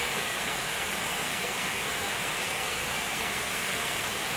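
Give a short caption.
Steady rushing of a mountain creek tumbling over boulders and small cascades, an even white-noise hiss with no breaks.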